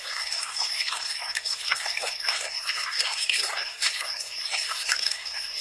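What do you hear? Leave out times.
River water trickling and babbling over stones in a steady, unbroken flow. A constant high-pitched trill runs over it, with a fainter lower steady tone beneath.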